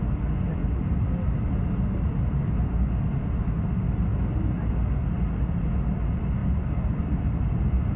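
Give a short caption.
Steady cabin noise inside an Airbus A220 airliner on descent: a constant low rumble of the engines and airflow with a hiss above it.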